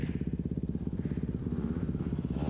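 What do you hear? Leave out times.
Dirt bike engine revving up and down constantly as it is ridden hard off-road.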